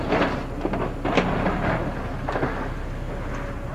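Building demolition: several crashes of concrete and steel debris as an excavator tears into the mall structure, over a steady low rumble of heavy machinery. The loudest crash comes about one and a half seconds in.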